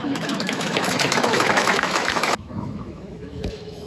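Audience applauding, a dense patter of many hands clapping that cuts off abruptly about two and a half seconds in.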